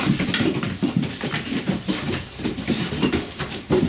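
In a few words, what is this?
puppy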